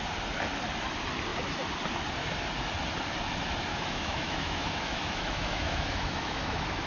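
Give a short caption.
Steady rushing of river water spilling over a small weir, with a low rumble of wind on the microphone.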